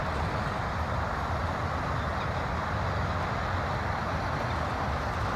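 Steady rushing of a river's flowing water, an even noise that does not change.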